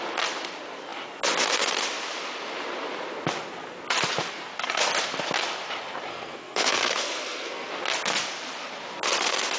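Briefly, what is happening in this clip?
Fireworks display.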